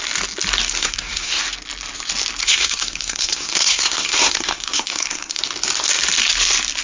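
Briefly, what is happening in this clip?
Foil wrappers of hockey card fat packs being torn open and crumpled by hand: a continuous crinkling full of sharp crackles, swelling in uneven louder spells.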